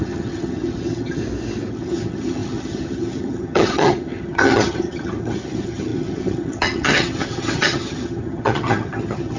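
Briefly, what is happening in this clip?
Dishwashing at a kitchen sink.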